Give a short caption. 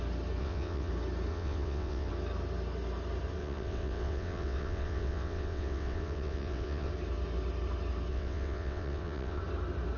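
High-output J2Fab 300 A alternator spinning on a bench test stand under heavy electrical load, about 180 to 220 amps, with a steady low drone from the drive.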